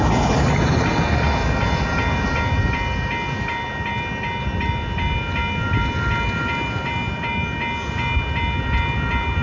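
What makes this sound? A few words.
crossing bell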